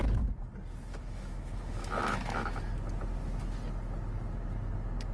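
Steady low rumble of a car running, heard inside the cabin, with a short loud thump right at the start.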